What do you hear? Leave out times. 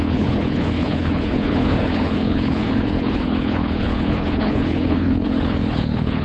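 Dirt bike engine running steadily under throttle at cruising speed, loud and close.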